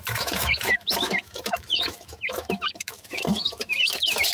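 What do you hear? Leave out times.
Francolin chicks making short clucking calls while pecking and scrabbling at a clump of food and soil in a metal basin, with many small irregular clicks and scratches.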